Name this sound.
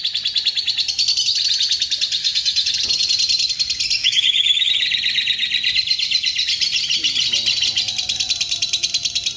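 lovebird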